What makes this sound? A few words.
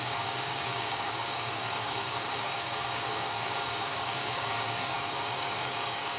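vacuum cleaner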